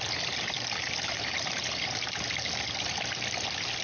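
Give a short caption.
Steady trickle of water pouring into a small garden fish pond.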